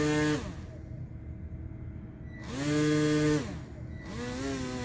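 Electric motor and propeller of an Aquacraft Mini Alligator Tours RC airboat revving in two short bursts, each a whine that rises quickly, holds and falls away. From about four seconds in, the motor runs steadily at a lower, slightly wavering pitch.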